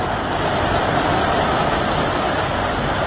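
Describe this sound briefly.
Heavy rain falling, a steady dense hiss.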